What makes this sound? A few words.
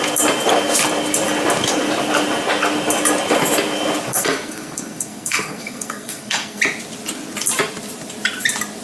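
parrot beak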